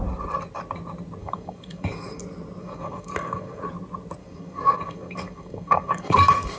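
Sipping an iced drink through a straw from a glass mason jar: faint mouth sounds and small clicks, with a louder sip near the end.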